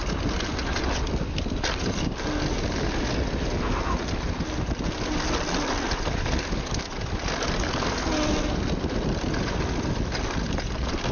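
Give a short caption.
Mountain bike descending a dirt trail: wind buffeting the microphone over tyre noise.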